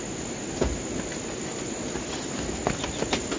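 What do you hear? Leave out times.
Insects chirring in a steady, high, even drone.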